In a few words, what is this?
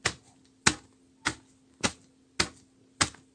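click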